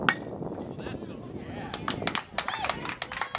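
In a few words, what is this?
baseball bat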